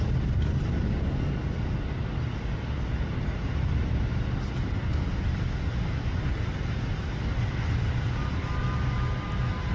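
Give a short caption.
Outdoor city-and-harbour ambience: a steady low rumble that swells and fades.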